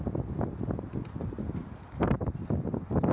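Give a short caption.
Wind buffeting the microphone.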